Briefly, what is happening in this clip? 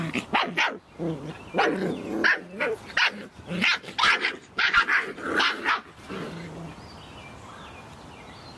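Samoyed puppies barking and yipping in play.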